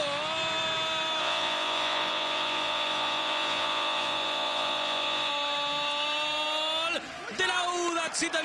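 A football commentator's goal cry in Spanish: rapid repeated "gol" that stretches into one long held "goool" on a steady pitch for about seven seconds, then breaks off into excited shouting near the end.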